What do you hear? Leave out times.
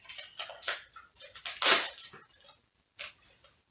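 A small slip of paper being folded over and over into a tiny square, heard as faint, irregular crinkles and rustles.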